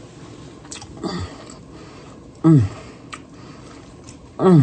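A woman eating, giving short hums of enjoyment that each fall in pitch: a faint one early, then two louder ones about halfway and near the end. A few light clicks of a fork on a plate in between.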